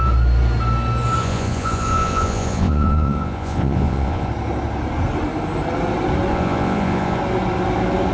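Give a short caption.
Garbage truck's Cummins ISL9 diesel engine running and revving up and down in slow swells as the hydraulic front lift arms are worked.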